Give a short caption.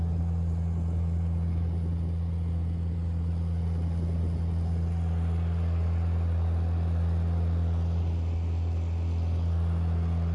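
A small boat's engine running steadily at speed, a constant low drone, with water rushing along the hull.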